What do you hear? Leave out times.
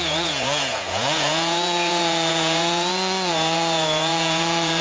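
Two-stroke chainsaw held at high revs while cutting into a large charred tree trunk. Its pitch sags briefly several times as the chain bites into the wood.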